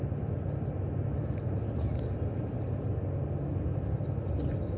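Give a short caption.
Vehicle driving, heard from inside: a steady low engine and road rumble.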